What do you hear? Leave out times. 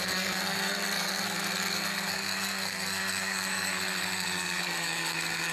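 H-frame quadcopter's electric motors and propellers humming steadily, heard close up through the onboard camera's microphone.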